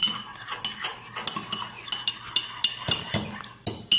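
Metal teaspoon stirring borax into warm water in a ceramic mug, clinking rapidly and irregularly against the sides. There is a last clink near the end.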